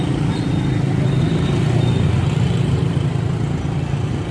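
Motorbike engines and street traffic running steadily, a low continuous hum.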